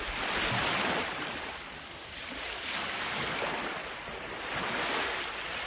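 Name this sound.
ocean waves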